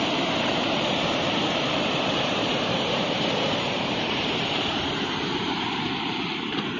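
Steady rush of river water washing against a rocky, concrete bank, easing a little near the end.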